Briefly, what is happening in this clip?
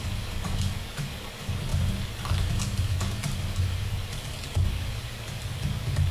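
Typing on a computer keyboard: a steady run of faint key clicks over a low hum.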